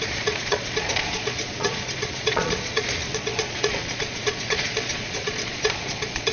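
Wooden spoon stirring chopped apple, red onion and cilantro sautéing in an enameled pan: a light sizzle with repeated soft taps of the spoon against the pan.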